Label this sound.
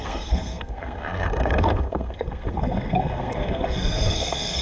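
diver breathing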